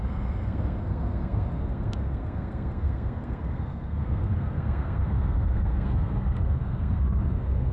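Outdoor street ambience: a steady low rumble of road traffic, growing somewhat louder about halfway through.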